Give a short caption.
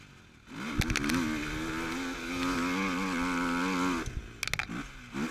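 Yamaha YFZ450R sport quad's single-cylinder four-stroke engine, heard from on board.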